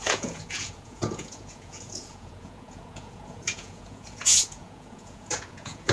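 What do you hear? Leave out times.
A long latex modelling balloon being pumped up with a hand pump and handled, giving bursts of rapid squeaky rubbing and air noise.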